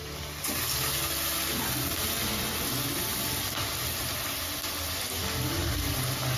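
Besan (gram-flour) fritters deep-frying in hot oil in an iron kadai: a steady sizzle that starts about half a second in, with a couple of sharp pops.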